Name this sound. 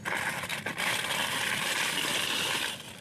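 leaf rustling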